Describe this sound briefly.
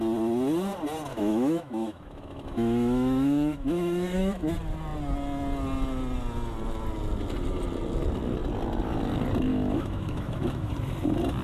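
Dirt bike engine being ridden, revving up and down over and over so its pitch keeps rising and falling.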